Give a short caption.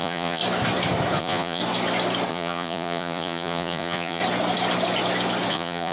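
Aquarium water trickling and dripping, with many small ticks and pops, over a steady low hum.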